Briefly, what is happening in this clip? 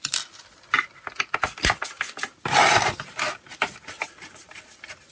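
Scattered clicks and taps of a Phillips screwdriver working screws out of a plastic vacuum power-nozzle housing.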